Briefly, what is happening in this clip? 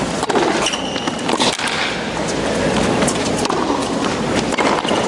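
Tennis rally on a hard court.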